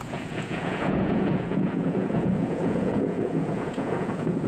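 Thunder from a nearby lightning strike, a loud rumble with crackling that swells about a second in and keeps rolling, over rain.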